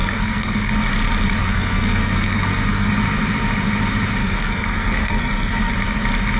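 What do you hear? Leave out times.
Cessna 150's Continental O-200 four-cylinder engine and propeller running at a steady drone, heard from inside the cabin with wind rush, during the approach to land.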